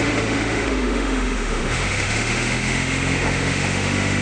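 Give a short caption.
Massey Ferguson 1035 tractor's diesel engine running, heard from the driver's seat.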